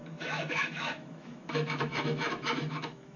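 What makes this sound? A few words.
file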